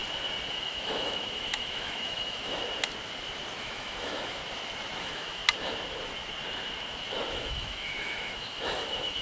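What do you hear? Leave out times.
A steady high-pitched insect drone from the forest, with scattered knocks and rattles from a bicycle riding over a rough, cracked road.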